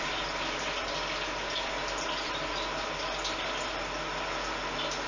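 Coolant trickling and dripping steadily inside a Haas VF-2SS CNC mill's enclosure, over a steady machine hum.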